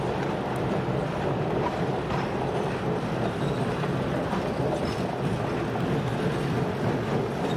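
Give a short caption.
Passenger cars of a train rolling past, steel wheels clicking on the rails now and then over a steady rumble.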